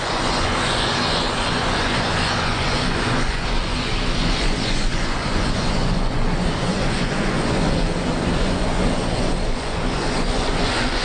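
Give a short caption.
ATR 72 twin-turboprop airliners taxiing, their engines and propellers running with a steady hum and several droning propeller tones.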